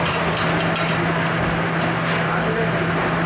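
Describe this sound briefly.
Charcoal kebab grill with meat skewers cooking: a steady hiss over a low, even hum.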